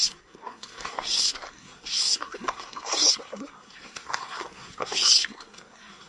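Fly line being stripped in by hand, a short hiss about once a second, with light water splashing from a hooked fish near the surface.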